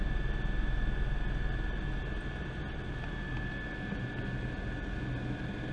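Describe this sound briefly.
Cabin noise of a 2001 Eurocopter EC120 Colibri helicopter in flight: a steady high-pitched whine over rotor and engine rumble, heard from inside the cabin.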